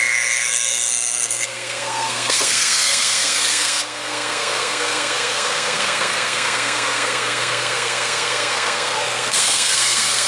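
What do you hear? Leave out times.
A CNC tenoning machine's cutter spindles run with a steady motor hum while milling a hardwood block into an oval male tenon.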